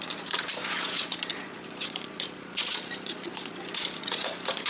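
Zip-line hardware being handled by hand: metal carabiners and the trolley pulley clicking and clinking against each other and the cable in quick irregular taps.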